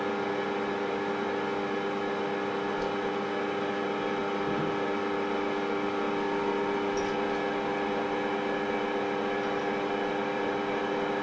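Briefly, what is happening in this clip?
Optimum D180x300 Vario mini metal lathe running at a steady speed, its motor and drive giving a constant hum of several pitches.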